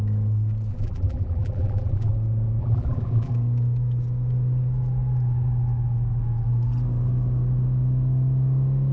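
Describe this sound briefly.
Seat Ibiza's engine and road noise heard from inside the cabin while it is driven hard on a track.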